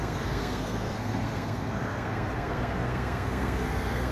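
Steady road traffic: cars driving past on a street.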